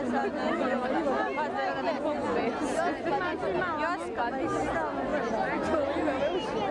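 Crowd of people chattering, many voices talking over one another at a steady level.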